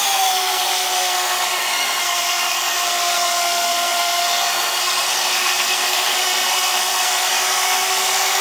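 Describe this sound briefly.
Rotabroach Element 30 850 W magnetic drill's motor running an annular cutter into a steel guide rail.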